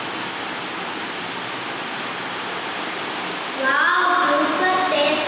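Steady background hiss. About three and a half seconds in, a high voice, a child's, speaks or exclaims briefly.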